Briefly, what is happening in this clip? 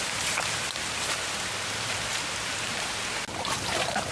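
Steady rain falling on leaves and water.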